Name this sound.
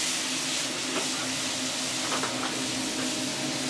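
frying food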